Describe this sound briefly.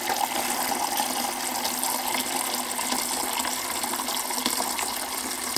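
A thin stream of water from a kitchen tap running steadily into a plastic measuring jug, splashing into the rising salt water as it fills.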